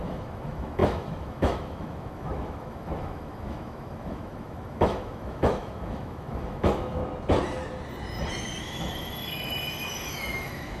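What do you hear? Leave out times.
JR East E721 series 500-subseries electric train rolling slowly along the platform. Its wheels click over a rail joint in pairs of sharp beats, axle after axle, over a steady rumble.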